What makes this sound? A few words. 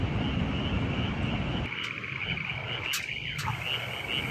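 frogs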